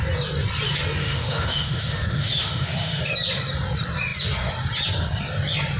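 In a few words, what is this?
bird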